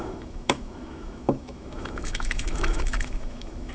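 Fingers picking at the plastic wrapper seal on the neck of a small plastic flavour bottle: two sharp clicks, then a quick run of small crackling clicks as the wrapper resists tearing.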